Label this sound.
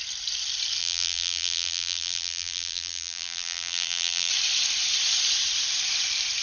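hiss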